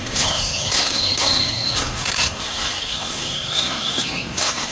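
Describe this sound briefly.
Camping gear being handled and carried from the back of an SUV: scattered knocks and clatters over thin bird calls. A quick run of bird chirps opens it.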